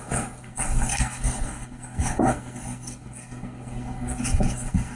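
Four-week-old puppy giving one short, sharp yelp about two and a half seconds in, with a few fainter small sounds near the end.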